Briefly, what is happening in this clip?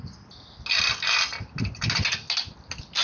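Hand ratchet wrench tightening a nut onto a bolt of a metal rack frame: about a dozen ratcheting strokes, each a short burst of clicking.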